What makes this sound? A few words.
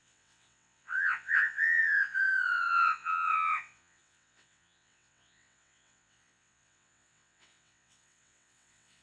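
bird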